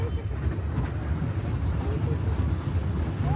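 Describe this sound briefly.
Dragon-train kiddie roller coaster in motion: a steady, heavy low rumble of the ride car and wind buffeting the phone's microphone.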